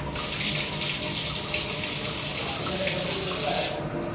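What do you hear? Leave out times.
Overhead rain shower head with Katalyst air-induction spray running, a steady spray of water falling in many streams.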